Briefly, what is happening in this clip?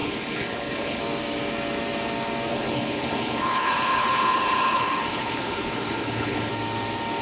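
Changfeng CF-DZ1625ATC1 CNC wood router with its spindle running as the bit cuts a circular groove in a wood panel.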